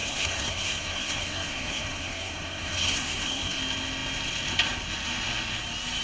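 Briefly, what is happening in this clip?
Tractor-driven Shelbourne flail hedge cutter running under a New Holland tractor's engine. The steady drone carries a high whine while the flail head chops grass and reeds.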